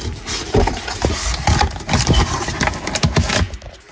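Cardboard box and its packaging being handled and opened by hand close to the microphone: irregular knocks, taps and rustling.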